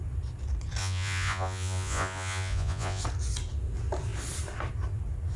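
Paper rustling as the pages of a paperback book are turned and smoothed by hand, with a few sharp flicks of paper, loudest about one and a half and four and a half seconds in. A steady low hum runs underneath.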